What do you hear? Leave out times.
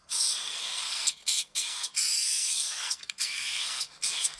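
Aerosol spray paint can hissing in many short on-off bursts as a graffiti piece is painted.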